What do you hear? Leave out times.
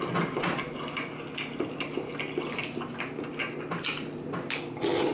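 A person eating noodle soup: slurping noodles and broth off a spoon, with chewing and wet mouth sounds between.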